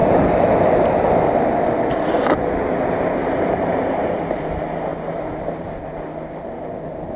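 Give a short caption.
Nissan Patrol on tractor-tread tyres driving hard through a flooded mud track: its engine works under heavy load while the wheels churn and splash through water and mud.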